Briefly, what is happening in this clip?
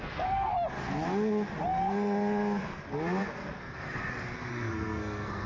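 Arctic Cat snowmobile engine under way.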